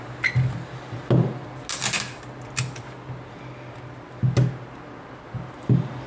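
Handling noise from a Xiaomi Mi 8 smartphone being turned over, pressed and set down on a silicone repair mat: a handful of separate sharp clicks and knocks, with a quick rattly cluster about one and a half seconds in.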